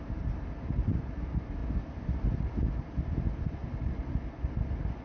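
Low, uneven rumble of pitchless background noise on the microphone.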